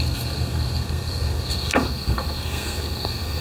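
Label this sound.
cooking utensils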